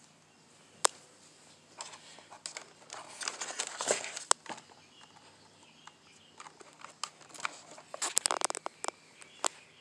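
Handling noise as an HDMI cable is plugged into a camera and monitor: a few sharp clicks spread through, with bursts of rustling and small knocks about three to four seconds in and again near the end.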